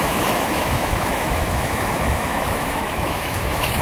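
Small waves washing up on a sandy shore, with water splashing around feet wading in the shallows.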